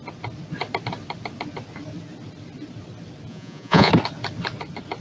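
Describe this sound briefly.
Typing on a computer keyboard: runs of quick key clicks, with a few louder, sharper key strikes scattered through.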